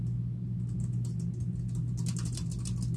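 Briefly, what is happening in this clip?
Typing on a small flat computer keyboard, fast clicking keystrokes in irregular runs broken by short pauses. A steady low hum runs underneath.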